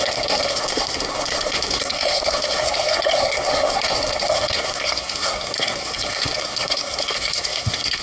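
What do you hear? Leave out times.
Underwater ambience recorded beside a rocky reef: a dense, continuous crackle of small clicks over a faint steady hum.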